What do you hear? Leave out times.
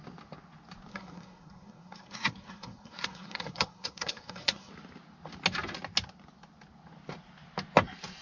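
Scattered light clicks, taps and rattles of hands working the trim cover around a 2003 Dodge Ram's steering column and ignition lock loose.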